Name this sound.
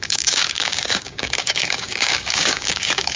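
card pack wrapper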